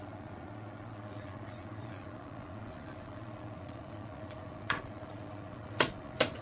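Three sharp metal clinks of kitchen utensils against cookware, about four and a half, five and a half and six seconds in, the last two loudest, over a steady low hum.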